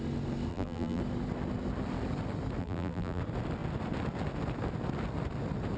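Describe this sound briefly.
Steady wind noise on the microphone of a camera riding on a moving motorcycle, with the motorcycle's engine running underneath.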